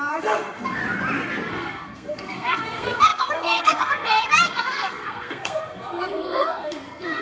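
A group of children laughing, squealing and chattering excitedly, with high-pitched shrieks of laughter around the middle.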